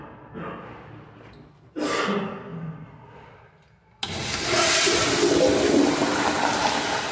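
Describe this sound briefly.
A Kohler Kingston toilet's flushometer valve flushing.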